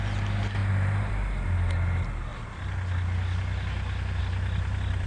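Engine of a peanut harvesting machine running steadily with a low hum, dipping briefly a little under three seconds in.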